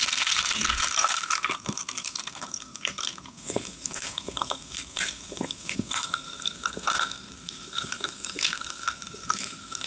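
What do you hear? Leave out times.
Eel fillets sizzling on a hot miniature cast-iron griddle, with small clicks of wooden chopsticks on the pan as the pieces are laid down and turned.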